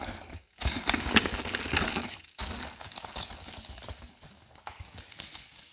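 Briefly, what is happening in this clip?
Mountain bike rolling over a rocky dirt trail: tyres crunching over stones and the bike rattling, with many small knocks.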